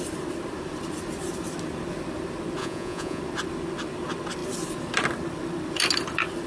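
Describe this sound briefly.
Paper blending stump rubbing over coloured pencil on card stock in faint, short scratchy strokes.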